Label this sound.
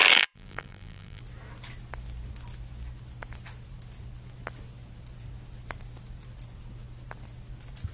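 parakeet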